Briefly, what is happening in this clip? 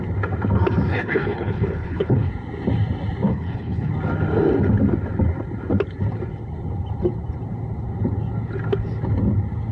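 Rowing eight under way, heard from the boat: a steady low hum and rushing water along the hull.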